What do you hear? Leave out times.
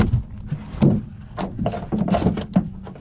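Irregular knocks and thuds on a small boat's deck, about a dozen.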